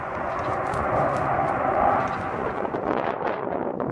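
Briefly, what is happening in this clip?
Dash 8 Q400 turboprop passing low overhead, a drone carrying steady propeller tones.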